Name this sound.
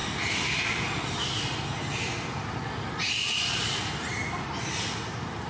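animal call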